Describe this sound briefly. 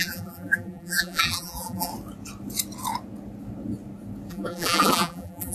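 Sticky slime being handled and pulled from a plastic container: a run of short squeaky squelches, several falling in pitch.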